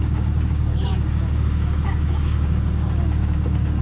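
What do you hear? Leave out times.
Tractor engine running steadily, a low drone with a rapid even pulse, heard from the wagon it is pulling.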